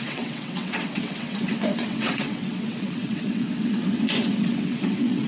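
Steady low rumble of storm wind during a tornado, with scattered sharp ticks and knocks against the window and one louder knock about four seconds in.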